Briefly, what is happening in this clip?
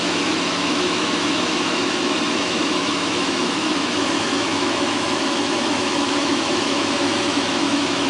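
Steady drone of heavy machinery with a low hum.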